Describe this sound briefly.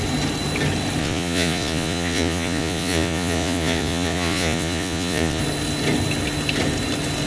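Tapioca pearl-making machine running with a steady motor hum and frequent light mechanical clicks, while water pours from its cutter outlet and splashes into a steel tank.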